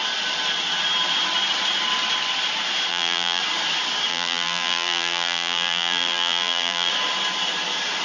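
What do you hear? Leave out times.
Steady whir of small electric motors, with thin high-pitched whines held throughout and no change in level.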